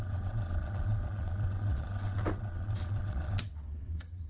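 Metal lathe running with a steady low hum. About three and a half seconds in there is a sharp click, and the hum drops as the lathe is switched off and runs down. Another click follows near the end.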